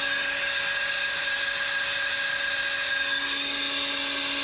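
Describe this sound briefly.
Cordless wet/dry vacuum running with a steady high whine, its hose held on an air conditioner's condensate drain line to suck out a clog.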